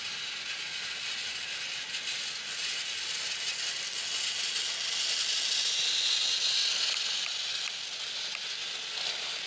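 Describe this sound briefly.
Battery-powered Trackmaster toy trains running on plastic track.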